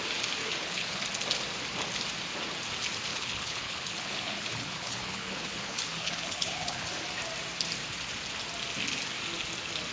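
Steady rain falling on a wet paved street and sidewalk: an even hiss.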